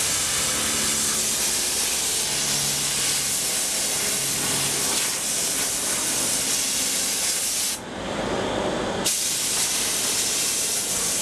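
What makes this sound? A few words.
air blow gun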